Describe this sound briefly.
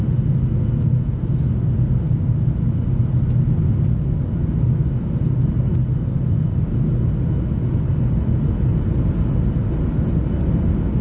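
Steady cabin noise of a Boeing 737-800 on approach, heard inside the cabin over the wing: the CFM56 engines and the airflow make an even, low rumble with faint steady tones above it.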